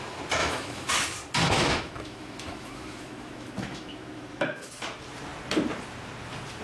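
Kitchen clatter: a series of knocks and bangs, like cupboard doors and things being handled at a counter. The loudest is a double bang about one and a half seconds in, followed by fainter scattered clicks.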